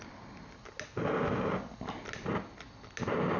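Hand-held propane torch being lit with a spark striker without catching: gas hisses from the open valve in two spells, with sharp clicks of the striker about half a second in and twice more later.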